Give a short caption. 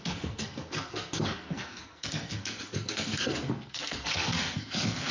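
A small dog's paws and claws clattering on hardwood stairs and floor as it scrambles down: a rapid, irregular run of clicks and light thumps.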